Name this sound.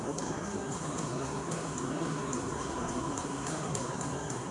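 fly-tying thread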